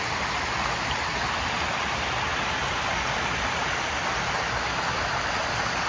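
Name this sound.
stream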